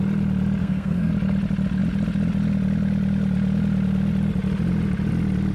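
Sport bike fitted with an Akrapovic shorty exhaust idling steadily, a loud even low rumble. It cuts off abruptly just before the end.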